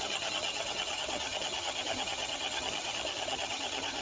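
An engine running steadily with an even, rapid pulse.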